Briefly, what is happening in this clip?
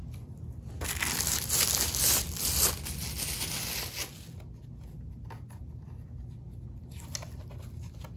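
A utility knife scoring white backing board along a steel ruler.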